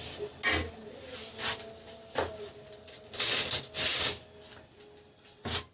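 Metal spatula scraping and clinking against a pan of thick masala as it is stirred, in short scattered strokes, with a louder cluster a little past halfway and one last knock near the end.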